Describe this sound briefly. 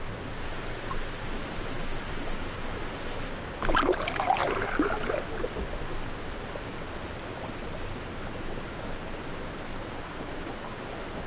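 Steady trickling, rushing water.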